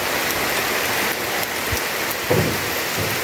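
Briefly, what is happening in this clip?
Heavy rain falling steadily, an even hiss of rain on leaves and surfaces.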